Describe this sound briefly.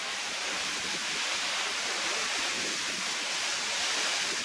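Waterfall pouring into a rock pool: a steady rushing of falling water, with wind buffeting the microphone.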